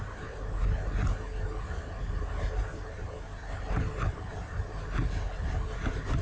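Low room noise with about half a dozen short, sharp clicks spread unevenly through it, the loudest pair about three and a half seconds in: clicks from working a computer's mouse and keyboard.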